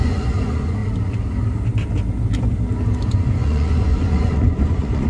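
Car engine and road rumble heard from inside the cabin, a steady low drone as the car climbs a steep road, with a few faint clicks near the middle.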